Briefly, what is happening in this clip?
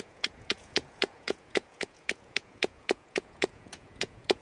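Small steel hatchet of a Gootoop multitool chopping into the base of a thin sapling trunk.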